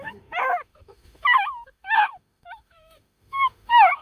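Black and Tan Coonhound puppies yipping and whining: a string of about six short, high-pitched calls that bend in pitch, spaced roughly half a second apart.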